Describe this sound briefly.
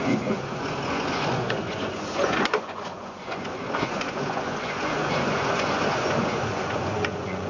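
Land Rover Series IIA short-wheelbase 2.25-litre four-cylinder petrol engine running under load as it drives slowly over a rough, muddy track, with the body and fittings rattling and knocking over the bumps.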